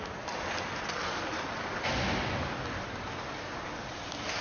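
Ice hockey play in an arena: skates scraping on the ice and sharp stick-and-puck clicks, with a sudden loud thump and rush of noise about two seconds in.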